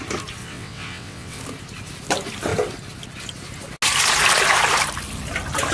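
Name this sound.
pouring water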